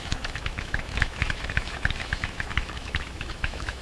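Several people's footsteps tapping faintly and irregularly on the hard court surface as they walk up.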